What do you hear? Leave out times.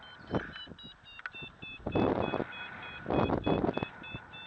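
A paragliding variometer beeping steadily in rapid pulses, its pitch sinking slightly and rising again as the climb rate changes: the tone of climbing in a thermal.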